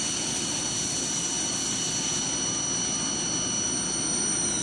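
Steady machine-shop din of running CNC machinery, with several thin high-pitched whines held steady over it; one whine fades out near the end.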